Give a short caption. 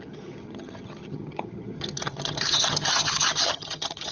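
A foil Bowman Chrome baseball-card pack being torn open and crinkled by hand.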